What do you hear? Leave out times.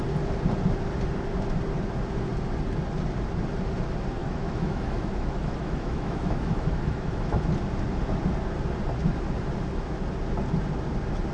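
Steady low rumble inside a truck cab at motorway speed: the drone of the diesel engine mixed with tyre and road noise.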